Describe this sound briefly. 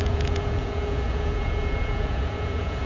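Inside a VDL Citea SLF 120 electric city bus on the move on a wet road: a steady low rumble of tyres and road noise, with faint, slightly shifting whines from the electric drive and a few small rattles.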